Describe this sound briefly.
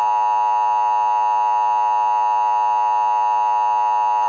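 Emergency Alert System broadcast tones.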